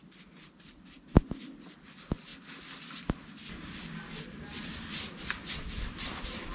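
Bristle brush swishing back and forth over a wooden tabletop as it spreads finish, a few quick strokes a second. Three sharp clicks cut in about one, two and three seconds in.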